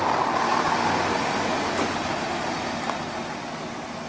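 CrossCountry Class 170 Turbostar diesel multiple unit running along the platform, a steady rumble of underfloor engines and wheels that gradually fades as the train moves away.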